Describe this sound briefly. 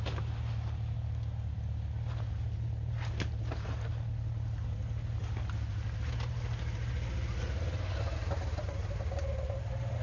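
Side-by-side UTV engine running steadily, a deep even rumble.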